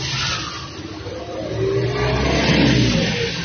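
A motor vehicle's engine going by, swelling and rising in pitch after about two seconds and then fading, over a low steady hum.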